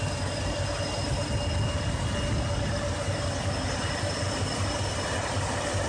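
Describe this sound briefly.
TGM8 diesel-hydraulic locomotive approaching and passing close with a freight train, its diesel engine running with a steady low drone. A high whine rises slowly in pitch, and the sound grows a little louder as the locomotive comes alongside.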